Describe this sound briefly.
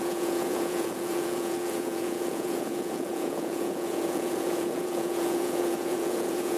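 Boat's outboard motor running at a steady cruising speed.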